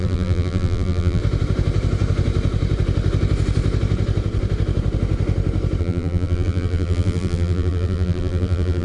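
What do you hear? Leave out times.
Honda CBR250RR's 250 cc parallel-twin engine through an SC-Project aftermarket exhaust, heard from on the bike while riding.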